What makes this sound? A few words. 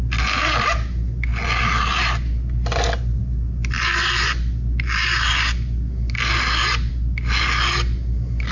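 file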